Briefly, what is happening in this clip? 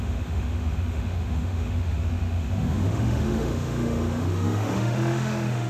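Supercharged 540 ci big-block Chevy V8 running hard on an engine dyno.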